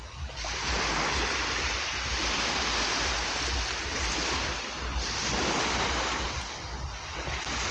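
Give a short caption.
Small waves breaking gently and washing up the shore.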